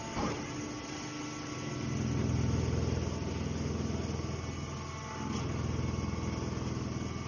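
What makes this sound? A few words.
baler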